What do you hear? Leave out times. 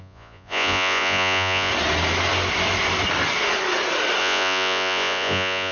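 Ozito reciprocating saw cutting through a cast aluminium alloy car wheel with a lubricated 10 TPI blade at full speed.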